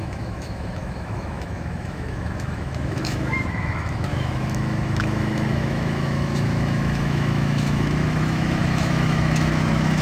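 Motor scooter engine running at low speed as it approaches, growing steadily louder, its steady tone rising out of the background about four seconds in.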